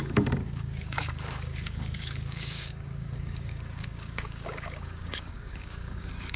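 Fishing rods and reels being handled in a kayak: scattered small clicks and knocks, with a brief hiss about two and a half seconds in, over a steady low rumble.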